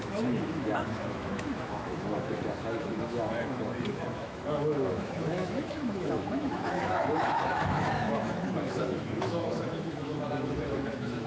Villars-sur-Var, France - Relaxed weekend café ambience
Sitting in the square in Villars Sur Var, you can hear people sitting and talking outside the cafe to the right, and in the distance in the centre people standing and talking outside the church. You can also faintly hear a fountain, and occasional cars winding around the roads.
Recorded on a Zoom H4n internal mics.
20 February 2016